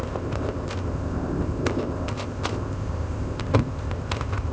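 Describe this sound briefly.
Steady outdoor background rumble with light clicks and rustles of a tarot deck being handled and shuffled.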